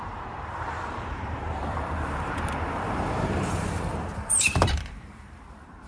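Street traffic noise coming through an open sliding glass balcony door, then the door slid shut with a sharp bang and rattle about four seconds in, after which the outside noise drops away.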